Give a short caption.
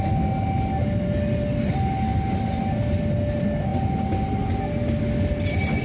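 Passenger train coaches rolling past with a steady low rumble.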